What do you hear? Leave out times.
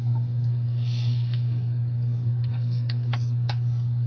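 Steady low electrical hum, with a brief soft brushing sound and a scatter of light clicks and ticks as a soldering iron and steel wool are handled on a bench.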